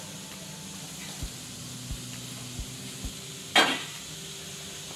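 Sliced onions being pushed off a stainless-steel plate into a metal kadhai on a gas stove, with a few soft knocks over a steady hiss. About four seconds in comes one sharp metallic clank of the steel plate against the pan, the loudest sound.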